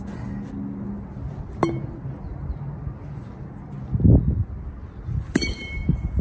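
A metal baseball bat hits a ball twice, each hit a sharp ringing clink. The second hit, near the end, rings at several pitches. A dull low thump comes between the two hits.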